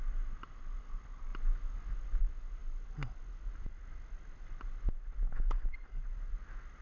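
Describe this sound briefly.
Wind buffeting a GoPro's microphone with an uneven rumble, over footsteps on a hard tennis court and a few sharp knocks.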